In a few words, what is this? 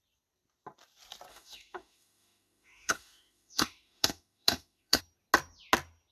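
hammer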